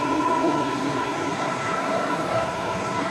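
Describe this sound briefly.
The 20,000 rpm spindle of a Huron KX 50 CNC machining centre milling a metal block with an end mill, making a steady, high cutting whine of several stacked pitches.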